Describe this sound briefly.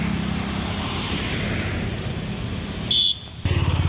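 Road traffic with motorcycles and cars passing.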